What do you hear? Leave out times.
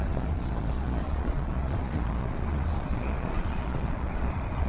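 Outdoor street ambience: a steady low rumble with hiss and a few faint clicks.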